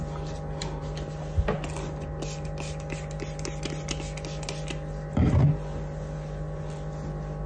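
Spray bottle of leave-in conditioner spritzing onto hair in a few short sprays, the loudest a quick pair about five and a half seconds in, over a faint steady hum.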